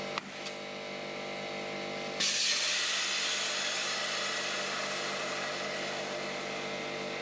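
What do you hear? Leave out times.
An air compressor runs steadily.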